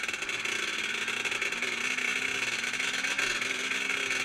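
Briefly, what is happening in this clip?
Vintage 350-class motocross motorcycle engine heard onboard at racing speed on a dirt track, its pitch rising and falling with the throttle and gear changes.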